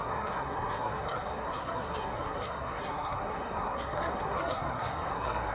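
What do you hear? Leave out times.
Steady outdoor wind noise with birds calling, many short chirps and trills throughout.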